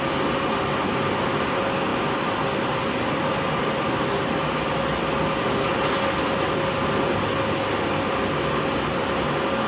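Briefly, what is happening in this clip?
Steady room noise: an even hiss with a faint constant hum, unchanging throughout.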